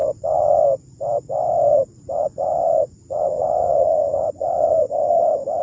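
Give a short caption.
Spotted dove cooing.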